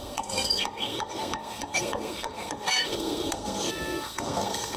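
Cleaver chopping raw chicken feet on a round wooden chopping block, trimming the claws and cutting the feet into pieces: a steady run of sharp knocks, about three a second.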